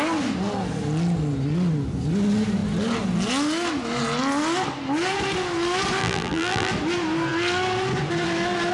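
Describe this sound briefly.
Rally car engines at full throttle as the cars pass: a Porsche 997 GT3's flat-six revs hard, its note jumping up and down with gear changes and lifts.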